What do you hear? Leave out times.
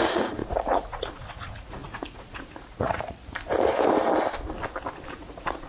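Close-miked eating of cream-sauced spaghetti: about four long wet slurps of noodles, with a stretch of chewing full of rapid moist mouth clicks between them.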